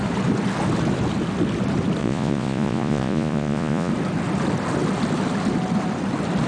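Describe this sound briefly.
Boat engine running steadily with a low drone over rushing river water and wind buffeting the microphone.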